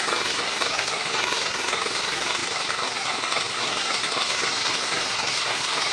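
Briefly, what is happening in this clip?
Mitsubishi Fuso 220 PS truck diesel engine idling steadily. It runs smoothly, without the metallic tek-tek knock of a faulty injection pump timer, the timer having just been repaired.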